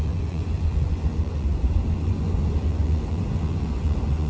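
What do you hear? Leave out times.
Diesel engine of a Bosphorus passenger ferry working close by as it manoeuvres, a deep steady rumble with its propeller churning the water.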